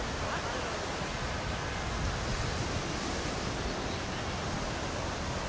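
Small waves breaking and washing up the sand in a steady hiss, with wind rumbling on the microphone and a few faint voices near the start.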